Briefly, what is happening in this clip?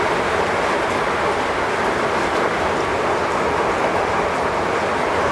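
Heavy rain pouring down: a loud, steady hiss that does not let up.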